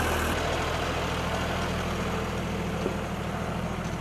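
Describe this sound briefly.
Compact farm tractor engine running steadily.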